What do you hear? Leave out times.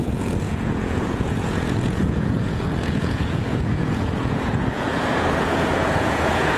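Boeing 747-400's four jet engines at takeoff power, a steady loud noise as the airliner rolls away and climbs out, with wind buffeting the microphone.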